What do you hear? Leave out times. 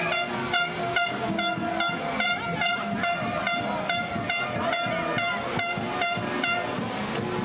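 Carnival street band in a crowd.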